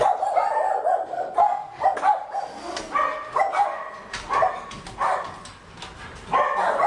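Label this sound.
dog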